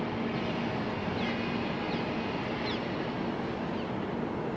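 Steady rumble and low hum of a suburban electric train approaching from some way off, with wind on the microphone. A small bird gives a few short chirps that fall in pitch.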